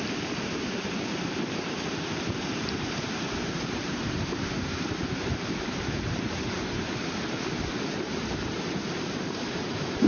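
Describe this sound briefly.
Mountain torrent in flood, its fast muddy water rushing over the gravel bed in a steady broad roar.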